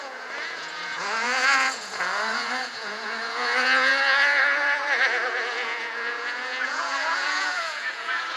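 Autocross buggy's engine revving high as it slides through a dirt corner. The pitch climbs, drops sharply about one and a half seconds in, climbs again to its loudest around the middle, then falls and wavers with the throttle.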